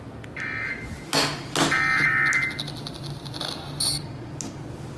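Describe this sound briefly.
A Midland emergency weather radio's speaker playing the EAS end-of-message signal: three short buzzing data bursts in a row that close the national test alert.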